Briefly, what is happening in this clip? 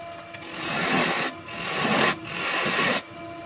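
Turning gouge cutting into a stone pine blank spinning on a wood lathe.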